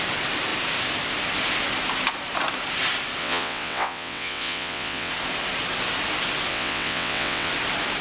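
Steady, even hiss of workshop background noise with a low hum under it. About two to four seconds in come a few short knocks and rustles as the fabric and the clear plastic sewing template are handled.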